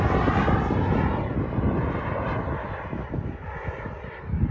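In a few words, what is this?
model jet turbine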